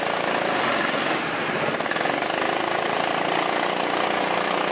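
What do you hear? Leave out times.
Go-kart motors running in a steady drone with a held tone while the karts wait at the pit exit.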